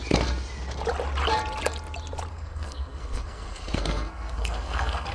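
Water dripping and trickling back into a pot as handfuls of washed cauliflower florets are lifted out to drain. The wet florets are then dropped into a stainless steel wok with small scattered clicks and splashes.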